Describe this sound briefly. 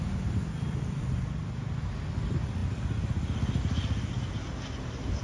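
Steady low rumble of an ATR 72 turboprop airliner flying low on final approach, mixed with road traffic and a bus engine close by.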